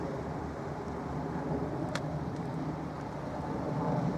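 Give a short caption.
Road traffic noise from a busy main road: a continuous rumble of car and lorry engines and tyres.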